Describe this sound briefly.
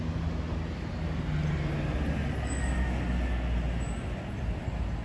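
Road traffic on a city street: a steady low rumble of passing vehicles.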